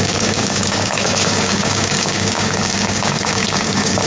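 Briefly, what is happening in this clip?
Sea bream fillet frying skin-side down in hot oil in a nonstick pan: a steady sizzle with frequent small crackles and pops.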